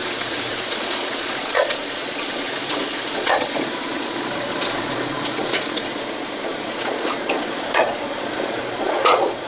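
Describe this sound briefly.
Chicken feet deep-frying in hot oil in a metal wok: a steady sizzle, with metal tongs repeatedly clicking and scraping against the wok as the pieces are turned and lifted out.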